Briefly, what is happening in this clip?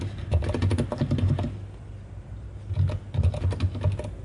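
Typing on a Yamada75 Go mechanical keyboard with an FR4 top plate, Kailh Box Silent Brown switches and blank PBT keycaps.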